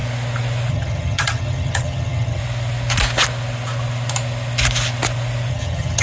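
Scattered single keystrokes on a computer keyboard, about a dozen short clicks spaced unevenly, over a low steady hum.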